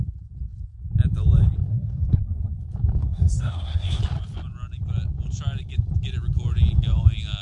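Strong, gusty wind buffeting a phone's microphone: a loud, uneven low rumble, with a brief lull about half a second in.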